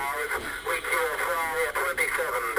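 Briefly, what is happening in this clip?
A voice received over single-sideband on an HR 2510 radio tuned to 27.555 upper sideband, sounding thin and squeezed into a narrow band, with occasional crackles of static.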